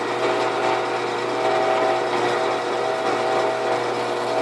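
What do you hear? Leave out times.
Drill press motor running steadily while its bit bores into a piece of reciprocating saw blade steel, the cutting sound swelling a few times as pressure comes on. The bit is making slow progress because the steel is still hard: it needs holding cherry red longer to anneal.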